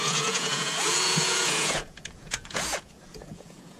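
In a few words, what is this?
drill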